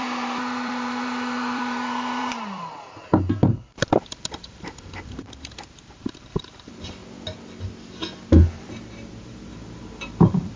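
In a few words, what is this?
spring clamp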